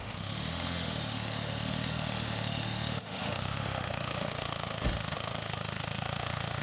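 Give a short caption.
Engine idling steadily.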